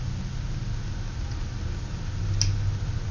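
Steady low hum throughout, with a single short, high click about two and a half seconds in from the metal parts of a four-bladed knife that separates into two halves being handled.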